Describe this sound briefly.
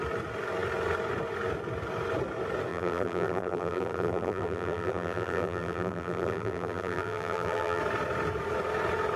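Boat engine running steadily at an even, unchanging pitch, with the wash of water under it.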